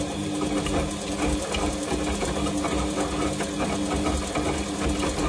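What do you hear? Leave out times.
Samsung front-loading washing machine's drum motor turning the drum in the wash cycle.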